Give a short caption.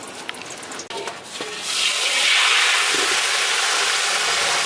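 A few light clicks and knocks.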